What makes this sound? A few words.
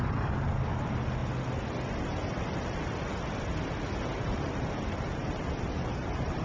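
ocean waves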